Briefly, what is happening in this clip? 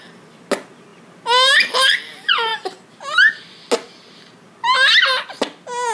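Baby laughing hysterically in about six high squealing bursts that slide down in pitch, with a few sharp pops in between.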